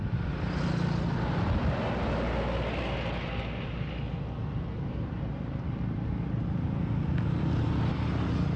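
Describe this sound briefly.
Road traffic passing close by: vehicles going past one after another, each swelling and fading over a steady engine hum.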